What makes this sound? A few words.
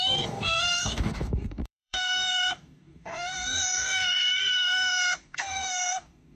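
otter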